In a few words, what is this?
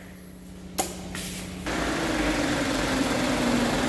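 angle grinder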